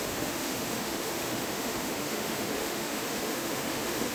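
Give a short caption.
Heavy rain pouring down steadily, a dense, even hiss that holds the same level throughout.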